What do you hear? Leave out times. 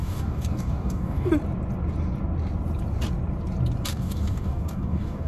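Steady low rumble inside a stationary car, with scattered crinkles of a paper food wrapper and crunchy bites into a tortilla wrap.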